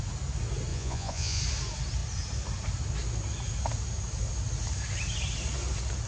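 Outdoor woodland ambience: a steady low rumble with a faint hiss, and a few brief, faint bird chirps and soft clicks.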